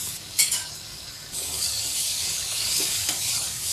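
Raw chicken pieces sizzling in hot mint masala paste in a stainless steel pot, with a sharp knock about half a second in. The sizzling grows louder from about one and a half seconds in as the pieces are stirred with a metal spatula.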